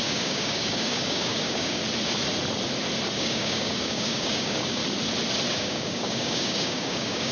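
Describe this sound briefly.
Passenger train running at speed, heard from aboard: a loud, steady rumble and rattle of wheels on rails while crossing a steel truss bridge.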